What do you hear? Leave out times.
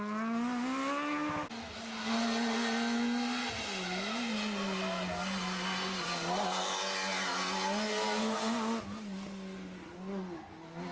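Rally cars, among them Renault Clios, going through a stage one after another, their engines revving hard and dropping again and again as they shift gears and brake for the bends, with tyres squealing.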